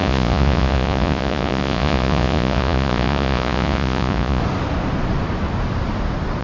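Steady wash of ocean surf breaking below, with wind buffeting the microphone as a fluctuating low rumble.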